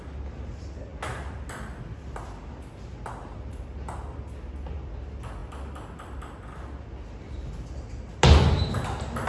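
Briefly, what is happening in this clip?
Table tennis ball clicking off rackets and table in quick succession during a rally.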